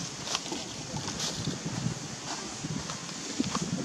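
Outdoor ambience with wind buffeting the microphone as an uneven low rumble, and a few faint ticks.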